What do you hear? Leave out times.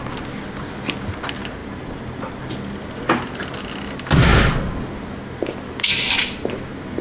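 Workshop handling noises: scattered knocks and clunks of objects being moved and set down.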